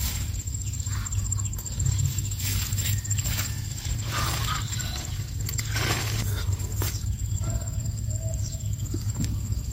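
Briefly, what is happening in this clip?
Rustling of leafy bean vines with soft snaps and crackles as long beans are picked by hand, over a steady high insect trill.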